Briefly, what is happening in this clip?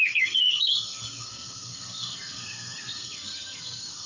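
Oriental magpie-robin (kacer) singing.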